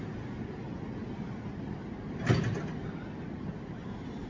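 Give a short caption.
Steady low background hum of a gym, broken by a few short knocks and clanks of gym equipment.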